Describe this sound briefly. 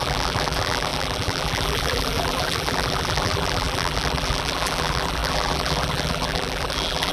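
Steady noise of heavy rain and road traffic on a waterlogged street, with a few short car-horn toots.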